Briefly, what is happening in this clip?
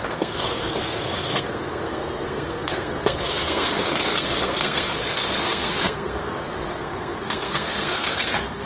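Electric arc welding of a steel mesh fence panel to its post.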